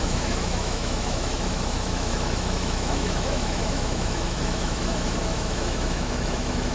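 A vehicle engine idling steadily, a low even rumble under a constant hiss.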